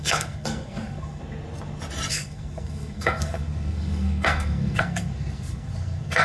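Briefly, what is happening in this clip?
Large kitchen knife chopping bell peppers into squares on a wooden chopping board.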